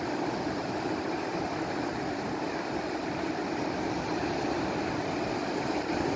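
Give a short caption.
Pacific surf breaking and washing up a flat sand beach: a steady rush of waves.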